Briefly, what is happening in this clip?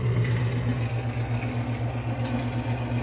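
A steady low hum with a fast flutter, over faint water sounds from a tub of water.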